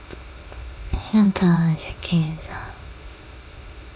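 A young woman's voice murmuring softly under her breath: three short syllables a little after a second in, with small mouth clicks.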